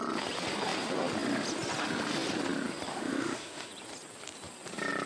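Calls of large wild animals: a loud call just after the start, then a run of quieter calls for about three seconds, and one short call about four and a half seconds in.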